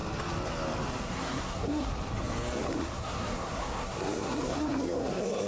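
Dirt bike engine under throttle, its pitch climbing in several rises through the second half as it accelerates. Heavy wind rumble on the helmet-mounted microphone runs underneath.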